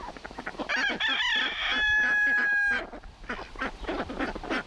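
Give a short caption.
A mixed flock of ducks and chickens calling as they forage: frequent short duck quacks and hen clucks throughout.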